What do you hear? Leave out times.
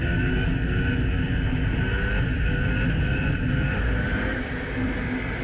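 2018 KTM EXC 300 TPI's single-cylinder two-stroke engine revving up and down under changing throttle while riding.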